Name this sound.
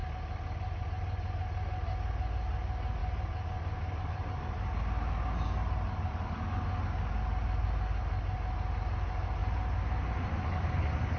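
truck engine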